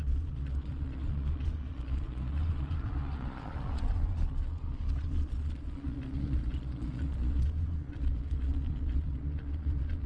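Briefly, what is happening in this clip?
Steady low rumble of wind on the microphone and road noise from a bicycle being ridden.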